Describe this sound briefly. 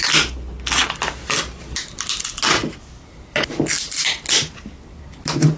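Knocks and clatter of parts and tools being handled on a wooden workbench.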